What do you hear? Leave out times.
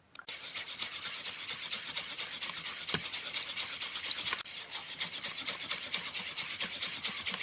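A silicone whisk beating a thin liquid batter in a paper bowl.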